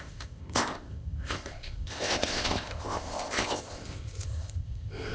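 Hands rummaging through a pile of costume jewelry and its packaging: rustling with a sharp click a little under half a second in.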